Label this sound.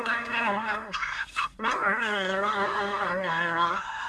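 laughter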